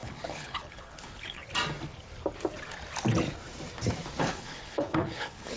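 Brandy trickling from the tap of a small wooden cask into a glass, among light clinks and knocks. Two sharp knocks close together near the end.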